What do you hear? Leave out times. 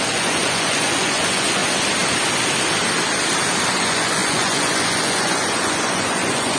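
Waterfall pouring over rock ledges into a pool.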